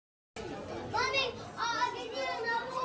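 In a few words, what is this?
child voice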